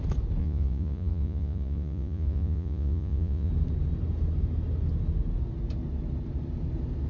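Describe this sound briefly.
Cabin noise of a vehicle driving slowly along a dirt road: a steady low rumble of engine and tyres.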